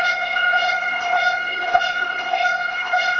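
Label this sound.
horn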